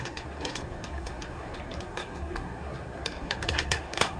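Irregular light clicks and taps of hard resin ball-jointed doll parts being handled, the limbs knocking and shifting at their joints, busiest near the end.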